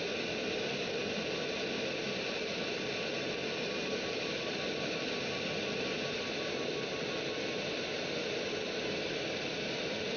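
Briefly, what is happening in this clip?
Steady rushing airflow in the cockpit of a 304S Shark sailplane in flight, with a faint high tone that wavers slowly in pitch.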